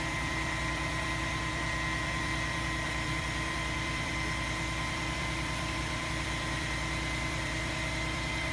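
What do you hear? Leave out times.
Skip loader truck's diesel engine idling steadily, with a steady high tone running over the engine sound.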